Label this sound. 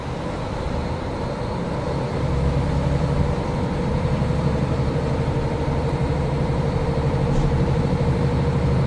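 diesel railcar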